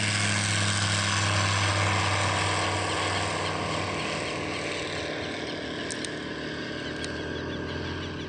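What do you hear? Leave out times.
Dynamic WT9 light aircraft's piston engine and propeller at full take-off power.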